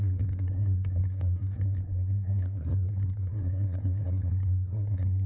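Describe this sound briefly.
Steady low rumble of wind buffeting and road vibration picked up through a seat-post-mounted GoPro camera on a moving bicycle, loud and unbroken.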